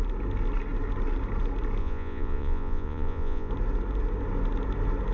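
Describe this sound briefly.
Steady low rumble of wind and road noise on the microphone of a camera riding on a moving bicycle.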